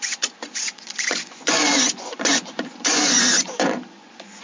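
Cordless drill running faintly in several short bursts, boring into a small wooden block.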